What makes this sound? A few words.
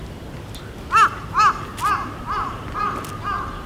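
bird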